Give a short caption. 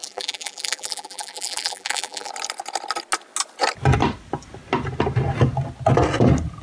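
Handling noise from a Heathkit MM-1 multimeter's bakelite case being taken apart: a run of small clicks and scraping while a screw on its side is undone.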